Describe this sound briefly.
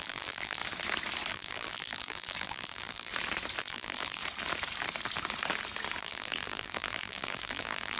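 Steady rain pattering and dripping off a temple roof's eaves: a constant hiss dense with small drop ticks.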